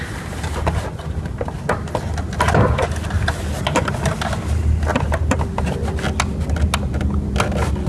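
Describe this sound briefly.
Small clicks and taps from fingers handling wires and the plastic push-lever terminal block of an irrigation controller while a stripped wire is pushed into its terminal.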